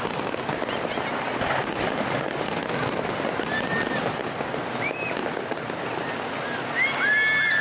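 Fireworks display: a dense, continuous crackle of many rapid small pops from gold crackling shells bursting overhead. Near the end, several high whistling tones come in over the crackle.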